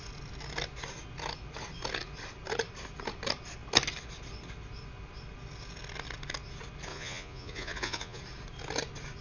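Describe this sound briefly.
Scissors cutting a watercolor painting into strips: an irregular run of snips and paper rustle, with a few sharper clicks spread through.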